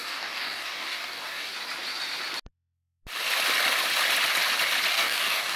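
Steady rush of a rocky jungle stream; after a short gap of silence about two and a half seconds in, a louder gush of water as a three-inch PVC penstock pipe with about 125 feet of fall shoots a solid column of water onto the rocks.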